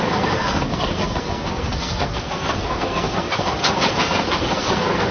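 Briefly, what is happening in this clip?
Train running on rails.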